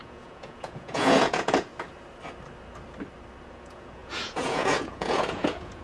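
Rubbing and scraping handling noise from someone leaning over a desk and reaching around a laptop, in two bursts: one about half a second in, a longer one from about four seconds in.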